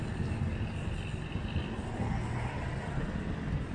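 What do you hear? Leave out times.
Vehicle driving through town streets: a steady low rumble of engine and road noise, with frequent short knocks and bumps.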